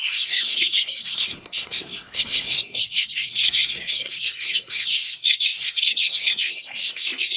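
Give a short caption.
A flock of budgerigars chattering without a break, many high chirps, warbles and squawks overlapping.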